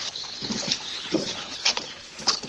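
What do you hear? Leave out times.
A run of irregular thuds and knocks as heavy sacks are thrown onto a wooden wagon bed.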